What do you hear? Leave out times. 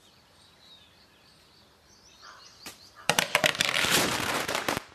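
Bird chirps over a quiet background.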